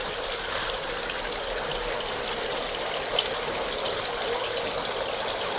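Water splashing steadily from the inlet spray bars into a circular fish-rearing tank, its flow turned down. There is one short click about three and a half seconds in.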